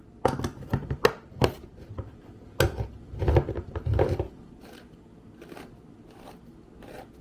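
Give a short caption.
A fork poking holes all over a baked sponge cake, its tines clicking and knocking irregularly against the baking dish, in short clusters of taps with pauses between.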